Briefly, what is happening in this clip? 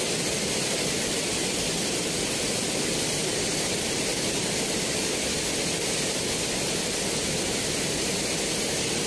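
Steady rushing of water churning out below a river weir's sluice gates, an even noise with no breaks.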